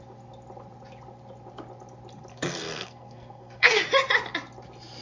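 A short wet slurp while eating sticky natto about two seconds in, then a burst of laughter a second later and another laugh near the end.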